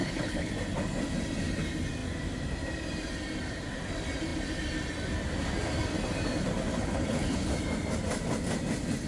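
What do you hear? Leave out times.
Freight cars of a long mixed freight train rolling past close by: a steady, loud rumble of steel wheels on rail.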